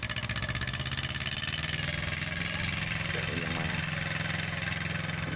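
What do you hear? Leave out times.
Engine of a Yanmar YM2700 small diesel tractor running steadily while it pulls a trailer loaded with rice sacks. It grows louder as the tractor comes closer.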